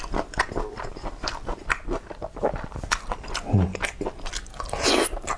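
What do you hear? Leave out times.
A person chewing braised beef with the mouth close to a lapel microphone: a steady run of wet smacks and clicks from mouth and teeth.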